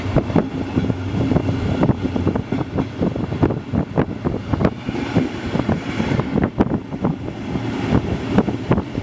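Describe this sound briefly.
Passenger train coach running over points and rail joints: wheels clicking and clattering in quick irregular strokes over a steady low hum and rushing air.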